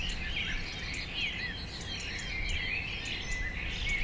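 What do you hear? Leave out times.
Many small birds chirping and twittering together, a dense chorus of quick high chirps without a break.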